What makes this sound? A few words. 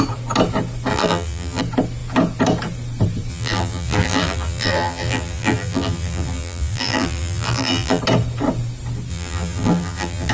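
wrench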